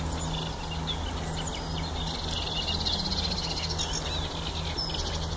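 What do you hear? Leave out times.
Reed warblers singing in a reedbed: a long run of short, high, chattering notes over a steady low hum.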